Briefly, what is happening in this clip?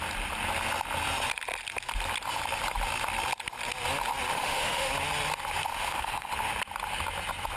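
Motocross bike engine running hard under throttle, its pitch rising and falling as the rider works the throttle and gears.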